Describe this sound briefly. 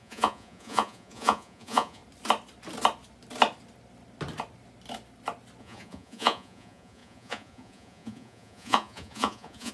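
Kitchen knife cutting an onion into chunks over a wooden cutting board.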